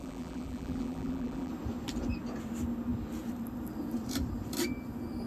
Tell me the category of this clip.
Soundscapes > Urban